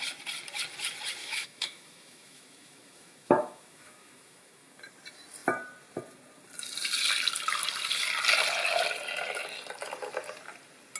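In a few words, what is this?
whisk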